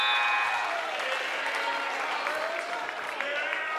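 Gym scoreboard horn sounding once for about a second, a steady buzzing tone, over crowd applause and voices in the bleachers.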